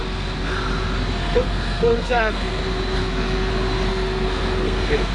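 Ballast water rushing steadily and strongly into a ship's ballast tank, with a low hum under it. The flow is so strong it is as though there were no valve: the valve is passing instead of shutting off.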